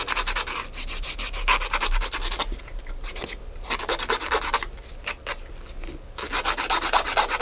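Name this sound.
nail file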